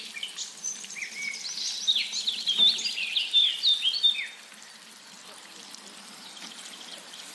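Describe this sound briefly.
Hot oil sizzling and crackling in a cast-iron cauldron as pieces are deep-fried. It comes in three spells of dense, quick crackle that cut off abruptly, with quieter stretches between them.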